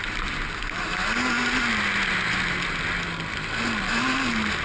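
Quad bike engine running under way on a muddy trail, its pitch rising and falling several times with the throttle, over a steady rush of wind and tyre noise with scattered sharp clicks.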